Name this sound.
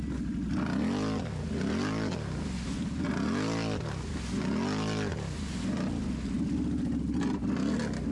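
ATV engine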